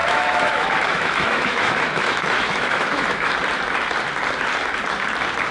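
Audience applauding: many hands clapping at an even, steady level.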